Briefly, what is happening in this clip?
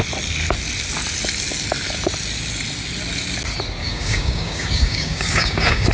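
Water from a hose spraying and splashing onto an elephant and wet ground, a steady hiss broken by a few sharp knocks or slaps.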